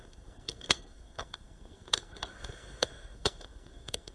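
Irregular small clicks and taps of hard plastic as a clear plastic window insert is handled and pressed into the hard plastic cab shell of a WPL C24 RC pickup body, the loudest click about a second in.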